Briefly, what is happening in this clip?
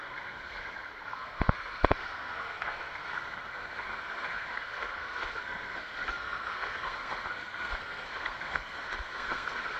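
Water rushing and splashing along a windsurf longboard's hull as it sails, mixed with wind on the microphone, growing slightly louder.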